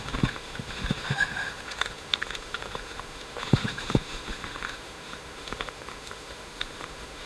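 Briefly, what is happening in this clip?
Mountain bike rattling over a rocky singletrack descent: irregular knocks and clatter of tyres, chain and frame on stones.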